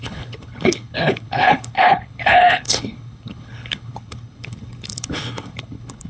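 Small cardboard blind box being pried and torn open by hand: irregular crackling, crinkling and sharp clicks of the cardboard.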